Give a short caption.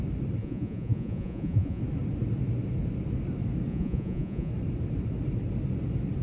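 Steady airliner cabin noise heard from a window seat during the descent to land: a constant low rumble of the jet engines and the air rushing past the fuselage.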